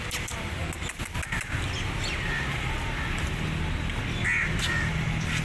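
A quick run of sharp clicks, then a kitten's short meow about two-thirds of the way through.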